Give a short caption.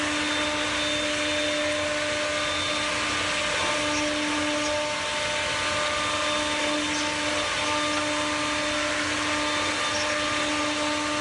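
A multi-spindle CNC mortising machine running, with a steady whine and hiss as its router bits cut mortises into wooden rails.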